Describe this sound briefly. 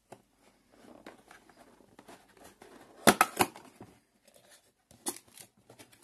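A cardboard box being opened by hand.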